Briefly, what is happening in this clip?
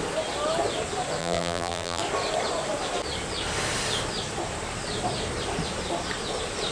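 Small birds chirping over and over, with chickens clucking.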